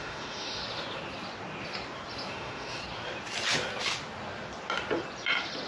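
A piston being knocked out of its cylinder bore in an LS 6.0L LQ4 V8 block with a wooden dowel rod: two sharp knocks close together about three and a half seconds in, then several lighter knocks and metal clatter.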